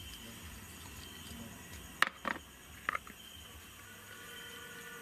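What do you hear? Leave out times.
Crickets chirping steadily in the background.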